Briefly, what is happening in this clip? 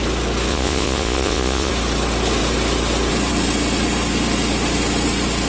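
Woodland Mills HM126 portable band sawmill running steadily, its gas engine driving the band blade through a shallow skim cut along the top of a 6x6 timber.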